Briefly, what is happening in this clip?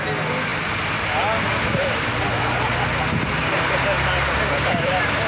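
Babble of several people's voices over steady road traffic and a running vehicle engine.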